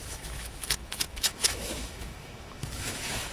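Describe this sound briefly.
Close handling noise from gloved hands trimming chanterelle stems with a small knife and dropping the mushrooms onto a pile in a plastic container: a run of light clicks and rustles.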